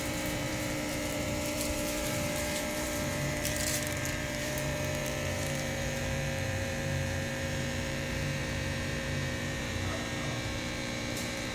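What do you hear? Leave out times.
Steady electric hum of running aquarium equipment, the air pump and filter, made of several steady tones.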